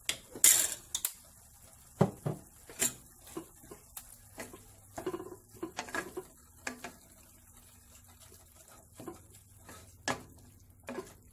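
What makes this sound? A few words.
spatula and pan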